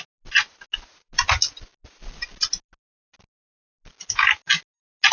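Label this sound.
mouse clicks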